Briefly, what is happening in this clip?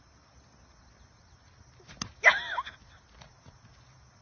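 Pony squealing while charging at a toy pony.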